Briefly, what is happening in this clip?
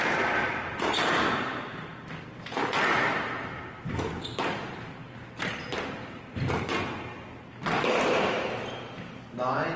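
Squash ball struck back and forth on a glass court: irregular sharp knocks of the ball off racket strings, front wall and glass walls, echoing in a large hall. Bursts of voices rise several times between the shots.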